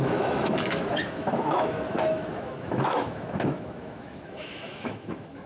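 Vintage tram's steel wheels clattering over rail joints as it runs past and away, a string of sharp knocks over a rolling rumble that grow fainter.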